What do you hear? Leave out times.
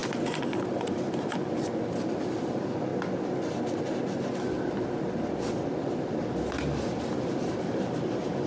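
Scattered rustles and light clicks of paper and cardboard being handled (the kit box, the instruction sheet and a card of metal wheels), over a steady background hum.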